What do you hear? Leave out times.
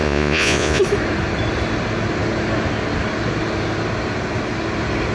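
Steady low hum of distant road traffic.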